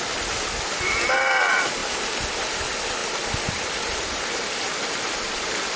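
A person's voice: one drawn-out, high-pitched exclamation about a second in that rises and then falls. It sits over steady outdoor background noise, with a few faint low knocks later.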